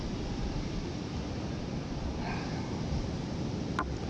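Wind buffeting the microphone over the wash of surf: a steady rushing noise, strongest in the low end.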